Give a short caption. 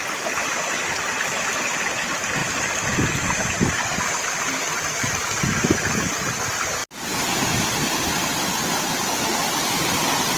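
River water rushing and splashing over rocks in a small cascade: a steady rushing noise.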